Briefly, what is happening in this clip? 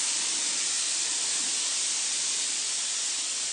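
Steady high-pitched hiss, easing off slightly over the stretch, with only faint rustling beneath it.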